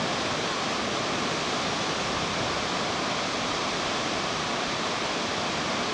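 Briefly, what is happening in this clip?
Kepler Cascades, a stepped waterfall on the Firehole River, rushing steadily.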